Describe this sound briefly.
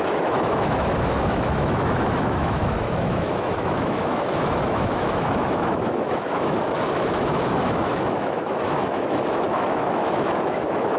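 Wind buffeting the microphone: a loud, steady rushing noise.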